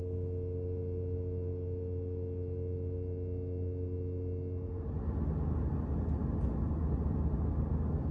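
A steady hum of several held tones for about five seconds, then an abrupt change to the Boeing 717's in-flight cabin noise, a louder, even rushing roar.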